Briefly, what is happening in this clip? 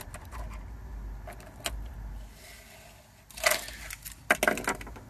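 Metal keys being handled: light clicks and jingles.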